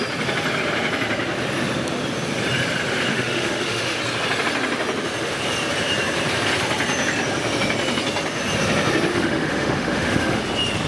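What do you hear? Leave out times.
Freight train rolling past close by.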